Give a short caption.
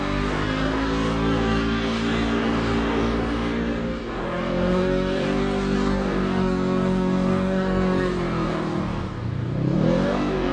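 Polaris RZR 900 side-by-side's parallel-twin engine revving hard while the vehicle slides on snow, its pitch rising and falling over and over as the throttle is worked.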